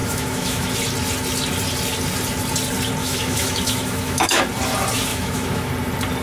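Kitchen tap running steadily into a sink, with a faint low hum underneath. About four seconds in, a short, sharp clatter of something hard knocking in the sink is the loudest moment.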